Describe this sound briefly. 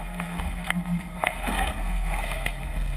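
Water rushing and splashing along the hull of a Chrysler Musketeer catamaran sailing fast through waves, with frequent slaps of spray and wave hits.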